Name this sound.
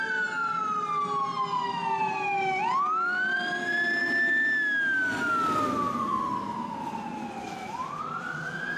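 siren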